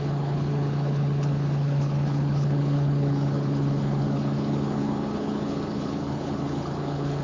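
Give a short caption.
Honda engine of a zero-turn ride-on mower running at full throttle with the cutting deck engaged while mowing grass. It is a steady drone that swells and fades in loudness a few times.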